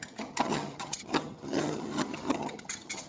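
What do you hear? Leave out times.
A cardboard shipping box being handled and its packing tape slit open with a utility knife.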